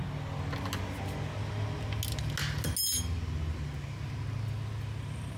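Desoldering wick being handled by hand: a few small clicks, then a short metallic clink with a bright ring about three seconds in, over a steady low hum.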